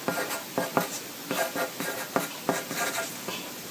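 Pencil writing on paper: a faint run of short, quick strokes that stops about three and a half seconds in.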